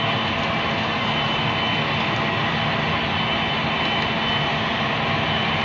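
HO-scale model container train running past on its track: a steady rolling hum of the wheels and motor, with a thin, steady high whine.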